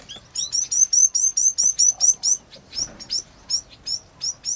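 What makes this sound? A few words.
finch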